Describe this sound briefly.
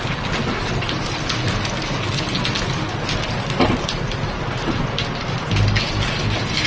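A whole brinjal roasting on a hot iron tawa over a gas burner: a steady sizzling hiss with scattered small crackles and clicks as the skin chars, and steel spoons now and then tapping the pan as it is turned.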